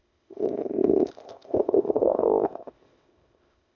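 Loud stomach growl: two long rumbles, the second longer than the first, the sign of an empty, hungry stomach.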